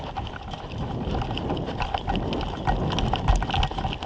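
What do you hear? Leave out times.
Footsteps crunching through snow at a quick pace, with gear and a rifle rattling and wind buffeting the microphone, as a player moves across open ground.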